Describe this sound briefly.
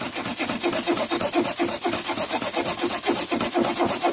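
Victorinox Fieldmaster Swiss Army knife's small folding saw blade cutting across a wooden 1x6 board in rapid short strokes.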